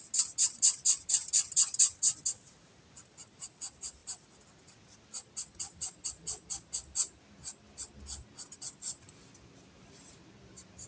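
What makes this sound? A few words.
marker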